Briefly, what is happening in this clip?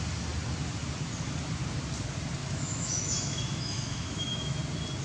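Steady low outdoor rumble.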